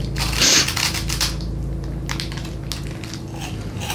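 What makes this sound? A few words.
snack crunching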